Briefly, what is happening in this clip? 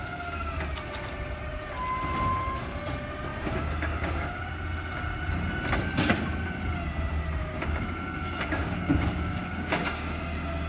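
Peterbilt 320 side-loader garbage truck with a Dadee Scorpion body.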